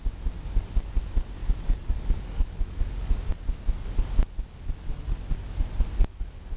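Artist's brush dabbing oil paint onto a stretched canvas: a steady run of dull low thumps, a few a second, as the canvas takes each tap.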